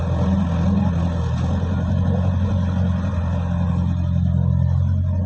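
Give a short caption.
Caterpillar E70B excavator's diesel engine running steadily under load while the arm and bucket dig and lift mud.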